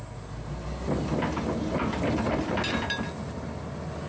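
Hyundai crawler excavator's diesel engine running under a steady low rumble while its steel tracks clank and creak as it crawls up onto a flatbed truck's deck. The clanks come irregularly from about a second in, with a brief metallic squeal near the middle.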